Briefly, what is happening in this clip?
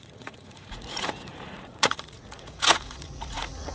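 Lumps of sulfur rock being broken apart and loaded by hand into a wicker basket.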